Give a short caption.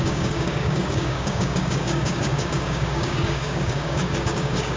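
A 4B graphite pencil scratching on sketchbook paper in many quick, short shading strokes, over a steady low hum.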